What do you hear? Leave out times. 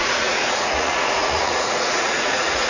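Handheld gas torch burning with a steady hiss as its flame heats lead body solder on a car's steel body panel.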